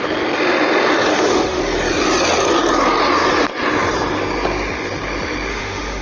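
MJX MEW4 M163 brushless RC monster truck on a full-throttle speed run: the motor's whine and tyre noise rise to a peak twice, then fade after a sharp click about three and a half seconds in.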